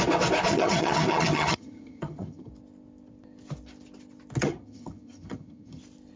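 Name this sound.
file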